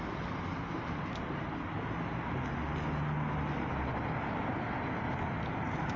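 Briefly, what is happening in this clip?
Steady traffic noise of a city street.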